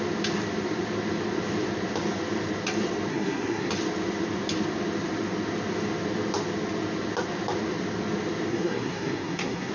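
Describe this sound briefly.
A utensil stirring chunks of ox tail and vegetables in a nonstick wok.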